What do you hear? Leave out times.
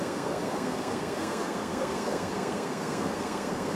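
Steady rushing of sea water along the bow of a ship under way, mixed with wind.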